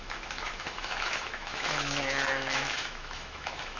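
Clear plastic bag crinkling and rustling as small trinkets inside are rummaged through, with a short hummed 'mmm' about two seconds in.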